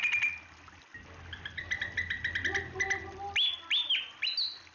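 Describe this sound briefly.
Malaysian pied fantail singing: two bursts of quick rising-and-falling whistled notes, with a held whistle and a fast chatter between them.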